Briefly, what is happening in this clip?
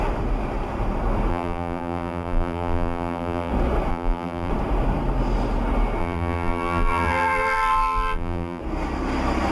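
Steady road and engine noise of a moving car, heard from the dashcam.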